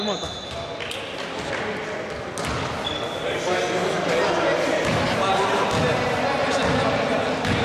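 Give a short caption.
Basketball bouncing on a wooden gym floor during play, mixed with men's voices calling out, echoing in a large hall.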